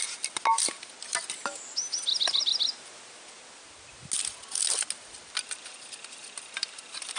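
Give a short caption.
Hatchet splitting small sticks of wood into kindling.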